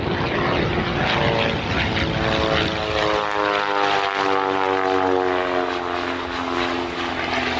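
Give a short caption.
Pitts Special aerobatic biplane's piston engine and propeller droning through a display routine.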